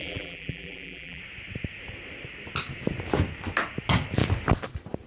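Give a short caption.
A dog playing with a squeaky toy ball on a bed.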